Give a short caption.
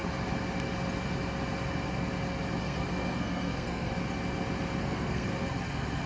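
Turntable ladder fire truck running its engine to power the ladder.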